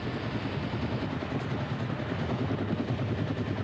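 Navy Sea King recovery helicopter hovering, its rotor and engines making a steady fast chop.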